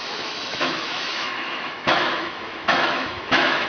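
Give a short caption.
1877 Avonside-built NZR L class steam tank engine pulling away.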